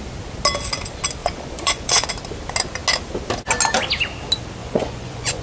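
Homemade clear ice cubes handled with tongs and put into a thin-walled glass: a run of sharp clinks and knocks, with the glass ringing briefly, then a few lighter ticks near the end.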